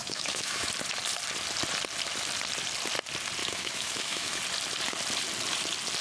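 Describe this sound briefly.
Grouse meat frying in hot bear fat in a cast-iron skillet: a dense, steady sizzle full of small spitting pops.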